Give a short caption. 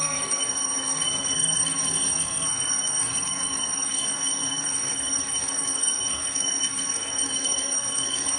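Altar bells rung at the elevation during the consecration of a Catholic Mass.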